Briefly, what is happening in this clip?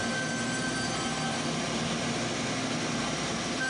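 Four spindles of an ALCA AL-2030-4S CNC router cutting into wooden discs at once: a steady high whine over a rough cutting noise.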